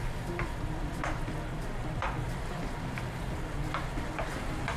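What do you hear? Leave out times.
Banana slices in a rum caramel sauce sizzling in a stainless steel skillet while a wooden spoon stirs them, with about nine sharp taps of the spoon against the pan.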